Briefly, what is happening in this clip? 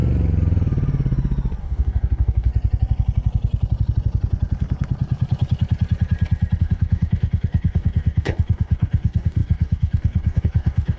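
Royal Enfield Hunter 350's single-cylinder engine riding along, growing louder as it comes closer.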